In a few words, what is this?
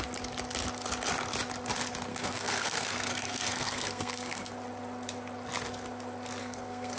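crinkling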